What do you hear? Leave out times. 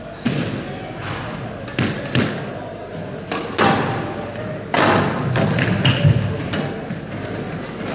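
Squash ball being struck with rackets and smacking off the court walls in a rally.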